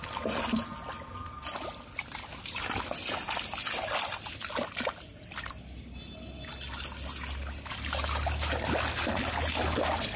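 Shallow muddy water sloshing and splashing as a person wades through it and feels about in the mud by hand: a run of short, irregular splashes, busiest about two-thirds of the way through.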